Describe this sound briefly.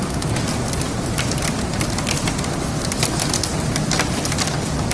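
Hailstones pelting down onto a paved yard, a steady dense crackle of many small impacts.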